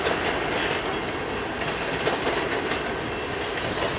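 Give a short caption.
Covered hopper cars of a freight train rolling steadily past, the steel wheels clicking over rail joints in a repeating rhythm under a continuous rolling rumble.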